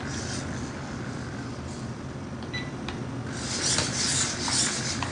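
Hexapod robot's hobby servo motors whirring in a series of short bursts as the legs step, starting about three and a half seconds in after a mostly quiet stretch with a few faint clicks.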